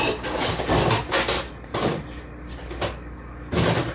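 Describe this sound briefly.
Dishes, pots and cutlery being handled in a kitchen: scattered clinks and knocks.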